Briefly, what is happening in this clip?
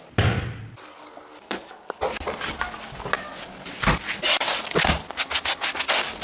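Kitchen work sounds: clinks and knocks of a glass mixing bowl and utensils while bread dough is mixed and handled.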